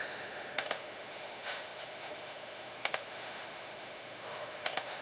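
Computer clicks while a program is set up: three quick double clicks, about two seconds apart, with one faint single click between the first two.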